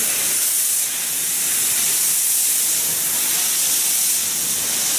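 Steady, loud hiss of steam from the C58 class steam locomotive C58 363.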